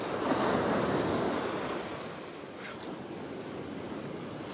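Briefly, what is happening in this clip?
Surf washing up the beach with wind on the microphone.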